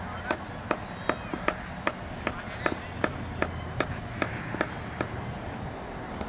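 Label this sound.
impacts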